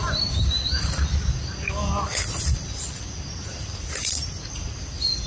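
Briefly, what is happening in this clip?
Forest ambience: a high, wavering trill comes and goes, over a low rumble, with a few sharp clicks.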